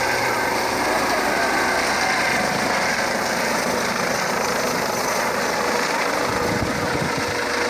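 Eurocopter EC135 twin-turbine helicopter taking off and climbing away: a loud, steady turbine whine and rotor noise.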